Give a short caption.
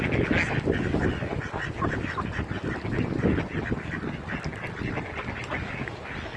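Mallard ducks quacking, many short calls overlapping.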